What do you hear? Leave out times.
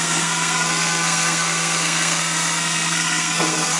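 Hot air rework station blowing steadily on a circuit board, a continuous airflow hiss over the station's steady fan hum, while an SMD connector is being desoldered.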